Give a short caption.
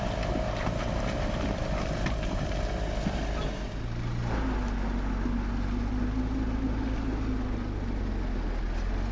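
Classic Land Rover engines running under load during a river recovery and climb-out.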